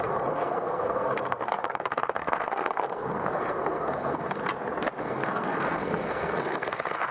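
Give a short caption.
Skateboard wheels rolling over stone paving, a steady rough rumble, with several sharp clacks of the board at intervals.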